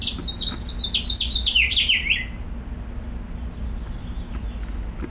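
House finch singing one quick warbling phrase of about two and a half seconds: a run of high, sliding notes that ends in lower, down-slurred notes.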